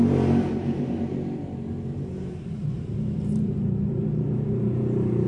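A motor engine running steadily nearby, a loud low hum that swells slightly and wavers in pitch.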